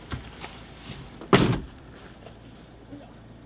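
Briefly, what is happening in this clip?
Car door on a Mitsubishi Pajero Junior opened.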